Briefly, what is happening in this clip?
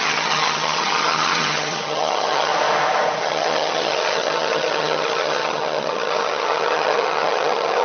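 Cessna 208B Grand Caravan's PT6A turboprop on its landing roll.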